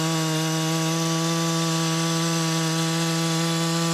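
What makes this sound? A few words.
chainsaw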